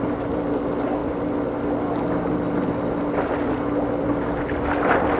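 A steady low hum over a rough background wash, with a short louder burst about four and a half seconds in.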